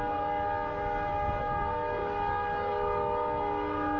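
EMD SD40 diesel locomotive's multi-chime air horn sounding one long, steady chord over the low rumble of the locomotive.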